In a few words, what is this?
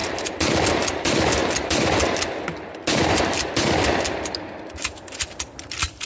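gun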